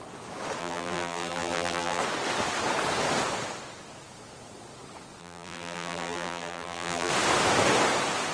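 Small waves breaking and washing up the beach in two surges, the second, near the end, the louder.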